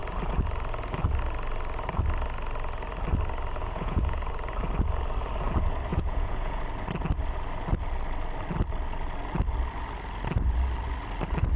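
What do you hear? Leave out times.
Working model single-cylinder four-stroke hit-and-miss petrol engine ticking over, with a regular beat of sharp knocks. It fires with a pop only about every fifth or sixth cycle and freewheels on its flywheels without fuel in between, as a hit-and-miss engine does.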